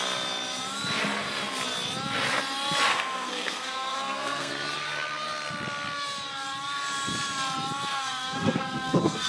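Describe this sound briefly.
Radio-controlled Align T-Rex model helicopter flying, its rotor and motor whine wavering up and down in pitch with the throttle and manoeuvres.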